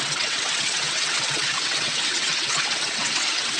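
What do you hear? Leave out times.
A shallow stream running over rocks, a steady rush of water.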